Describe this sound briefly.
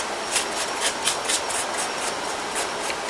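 Paintbrush bristles scratching and dabbing over a dry paper mache surface as a coat of gesso is brushed on.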